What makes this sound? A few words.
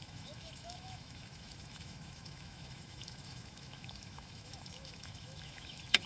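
fusion splicer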